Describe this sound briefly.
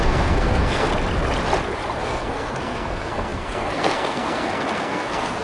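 Sea waves washing and splashing against concrete tetrapods of a breakwater.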